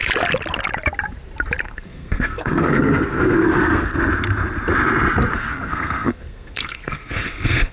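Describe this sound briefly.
River water splashing and sloshing around a landing net held in the current.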